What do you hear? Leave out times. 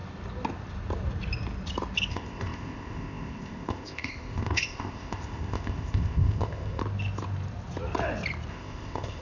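Tennis rally on an outdoor hard court.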